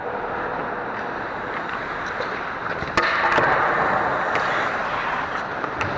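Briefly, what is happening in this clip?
Ice hockey play right in front of the goal: skate blades carving and scraping the ice, with frequent sharp clacks of sticks and puck.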